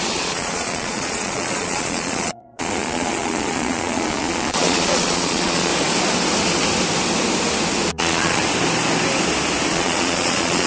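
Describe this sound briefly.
Fast river water rushing steadily, the Lohit River at Parshuram Kund, with two brief breaks where the sound cuts out.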